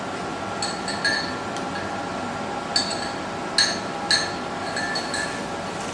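Light glassy clinks, each with a brief ring, coming irregularly over a steady electrical hum. The clearest clinks come about two and a half, three and a half and four seconds in.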